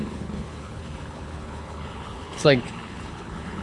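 A pause in conversation with a steady low background hum and faint hiss; one short spoken word about two and a half seconds in.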